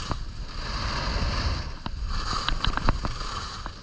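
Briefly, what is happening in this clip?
Skis scraping and carving over packed snow.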